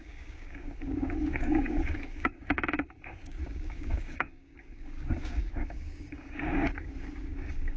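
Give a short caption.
Wind on the microphone and water rushing past the hull of a sailboat under way, a low rumble that swells and fades in gusts.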